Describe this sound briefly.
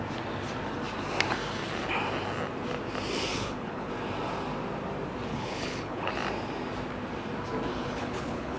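Steady indoor room noise with a faint ventilation-like hum, broken by a few small scattered clicks and rustles of handling and movement.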